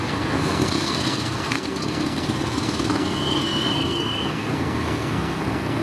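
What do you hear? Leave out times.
Speedway motorcycles' single-cylinder engines running steadily at low revs, with a crowd murmuring underneath.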